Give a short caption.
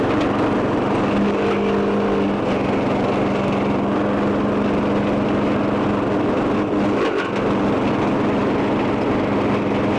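Bolens 12 hp lawn tractor engine running loud and steady while mowing through tall brush.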